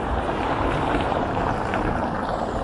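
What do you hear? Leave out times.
A vehicle passing by.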